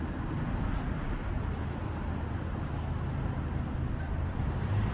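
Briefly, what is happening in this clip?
City street ambience with light road traffic.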